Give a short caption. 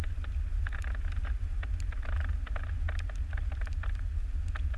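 Jeep driving on a gravel road, heard from a hood-mounted camera. The engine hums under heavy low wind rumble on the microphone, and gravel crackles and ticks under the tyres throughout.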